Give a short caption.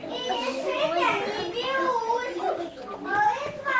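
Young children's high voices talking, going on almost without pause.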